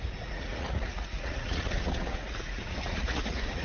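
Mountain bike descending a dirt trail: a steady rumble of wind on the microphone and tyres on the ground, with scattered clicks and rattles from the bike over rough terrain.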